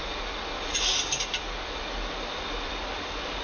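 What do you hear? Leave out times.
Steady rushing noise inside a Boeing 737 flight deck in flight, with a faint high whine.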